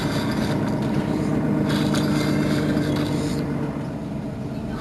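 Mercedes-Benz Citaro facelift city bus engine idling steadily, with a hiss that comes and goes above the engine hum.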